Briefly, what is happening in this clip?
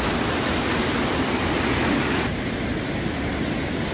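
Rain-swollen floodwater of the Cariús River pouring over a dam spillway and rushing over rocks in a loud, steady rush.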